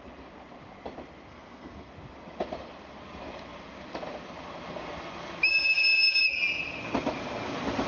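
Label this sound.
train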